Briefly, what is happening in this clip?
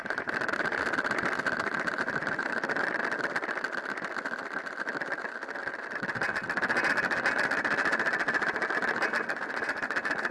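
Electroacoustic sound-art mix of manipulated field recordings: a dense crackling drone with a steady high-pitched band, swelling and easing several times.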